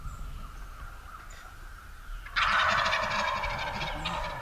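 A wild turkey gobbler gobbling once, about two and a half seconds in: a sudden loud, rapid rattling call that fades over about two seconds.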